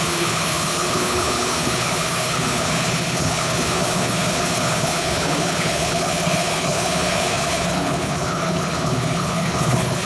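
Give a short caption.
An engine running steadily at idle, with a hiss over it.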